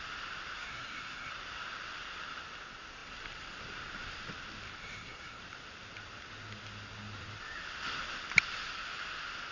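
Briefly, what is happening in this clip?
Rushing water and a four-person raft sliding fast down a water coaster's slide, a steady wash of noise through enclosed tube and open sections.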